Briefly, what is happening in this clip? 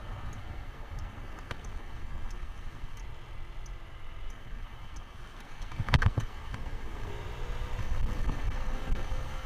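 Motor scooter on the move, its engine note under heavy wind rumble on the microphone.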